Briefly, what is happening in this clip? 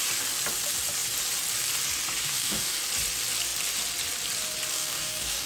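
Chicken pieces sizzling as they are browned in oil and spices in a ceramic-coated frying pan, stirred with a wooden spatula.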